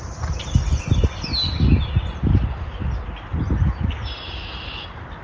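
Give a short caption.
Songbirds chirping.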